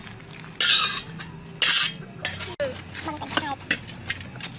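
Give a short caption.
Metal ladle scraping and clinking against a metal tray as thick sauce is spooned over fried fish, in a few short, sharp scraping bursts.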